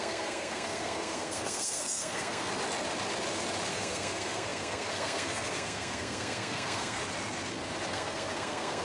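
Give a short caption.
Mixed freight train of tank cars, boxcars and covered hoppers rolling past at speed: a steady, loud rumble and clatter of steel wheels on the rails.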